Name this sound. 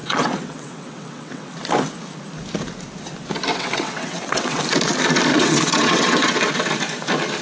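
logs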